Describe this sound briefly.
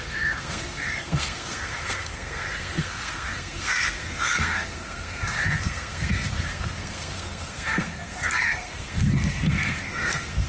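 A flock of birds calling with many short, overlapping cries scattered throughout.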